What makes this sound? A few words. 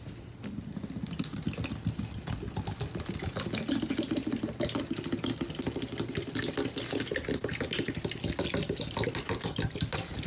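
sponge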